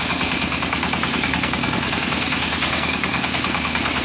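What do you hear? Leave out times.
Engine of a homemade circular-saw sawmill running steadily, driving the spinning saw blade as it cuts along a teak log.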